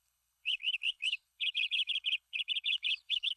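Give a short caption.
Domestic canary singing in quick trills of rapidly repeated notes.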